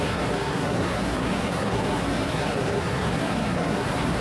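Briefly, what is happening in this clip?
Steady railway-station platform ambience: a constant mechanical hum under an even rush of noise, with no train passing.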